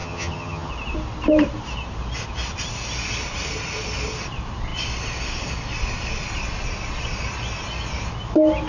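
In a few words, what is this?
spray paint can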